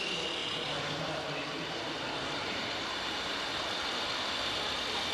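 Steady diesel-truck engine sound from a radio-controlled model American-style semi truck's sound module, over the even din of a busy hall.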